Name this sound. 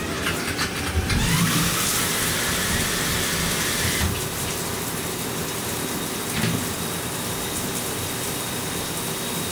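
running water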